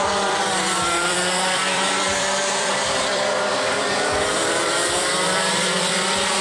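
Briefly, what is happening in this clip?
Several two-stroke junior racing kart engines, their pitch repeatedly rising and falling as the karts lift off and accelerate through the corners, with several engines overlapping.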